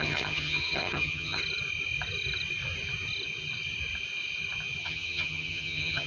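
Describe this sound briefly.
Crickets at night.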